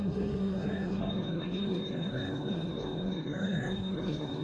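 Steady electrical hum and a thin high whine from a halted electric train, with a bird giving short wavy whistles about every second and a half.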